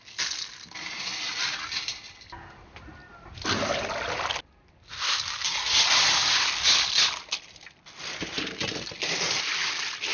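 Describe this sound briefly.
Handfuls of tiny sea snails being scrubbed together by hand in a steel bowl of water. The hard shells clatter and clink against each other and the bowl, with water sloshing and irregular sharp clicks.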